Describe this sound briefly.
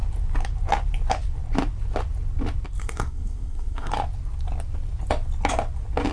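Close-miked biting and chewing of chalk bars coated in chocolate: a dense, steady run of dry crunches over a low steady hum.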